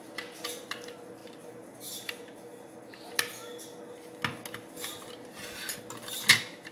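Plastic clicking, clattering and rubbing as an external hard drive's plastic case is handled and its halves are pressed together over the disk, with the loudest snap near the end.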